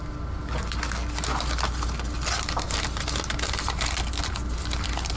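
Crinkling of a foil trading-card pack wrapper being handled and opened, a rapid irregular crackle that starts about half a second in, over a low steady hum.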